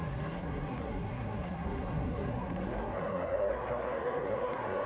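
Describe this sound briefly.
Porsche 968's inline-four engine and tyres as the car spins out at around 70 mph.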